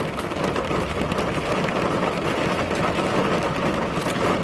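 Steady rain falling on the roof of a car, heard from inside the cabin, with scattered faint ticks of single drops.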